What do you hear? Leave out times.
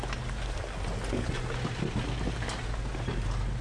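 Off-road vehicles crawling slowly over a rocky trail: a steady low engine drone with scattered clicks and knocks from rocks under the tyres.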